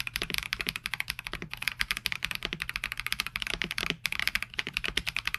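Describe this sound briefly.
Fast, continuous typing on a KBD67 Lite mechanical keyboard fitted with Akko CS Snow Blue Gray switches.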